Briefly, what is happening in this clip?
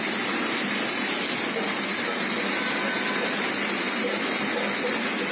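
Marinated chicken and sliced onions sizzling steadily in hot oil in a kadai over a high gas flame.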